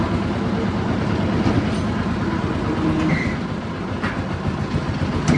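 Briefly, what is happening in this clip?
An engine running steadily at idle, a rapid even chugging.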